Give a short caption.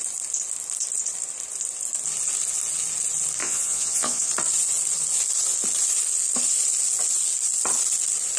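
Brinjal (eggplant) slices shallow-frying in hot mustard oil in a kadai.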